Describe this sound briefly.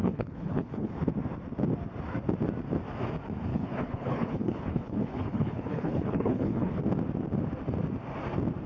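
Wind buffeting the microphone of a cyclist's camera while riding in town traffic, with car engines mixed in; the rushing noise rises and falls unevenly throughout.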